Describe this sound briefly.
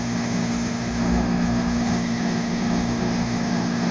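Bench grinder running with a wire wheel brushing an engine valve held against it. A steady motor hum sits under the hiss of the wire bristles.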